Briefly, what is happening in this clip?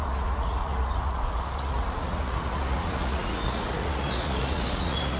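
Outdoor nature soundscape.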